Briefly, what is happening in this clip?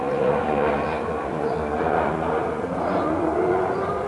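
Jet airliner passing overhead, a steady rushing drone.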